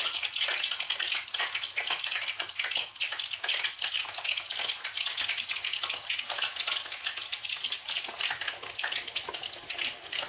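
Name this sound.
frying oil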